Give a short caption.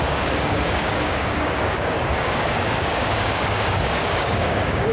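Steady wash of traffic driving through floodwater, tyres swishing through standing water over the low running of engines.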